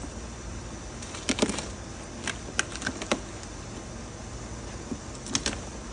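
Large cardboard shipping box being handled and its flaps pulled open: a few short rustles and knocks about one and a half, two and a half and five and a half seconds in, over a steady low background hum.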